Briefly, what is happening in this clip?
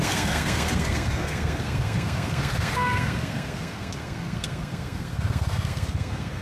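Street traffic.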